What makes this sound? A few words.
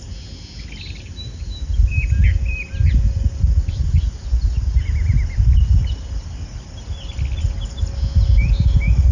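wind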